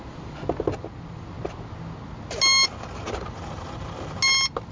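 E-flite 40-amp brushless speed controller beeping through the Park 480 outrunner motor: two short, steady high beeps about two seconds apart. With the throttle held at full, these beeps mark the controller's programming mode.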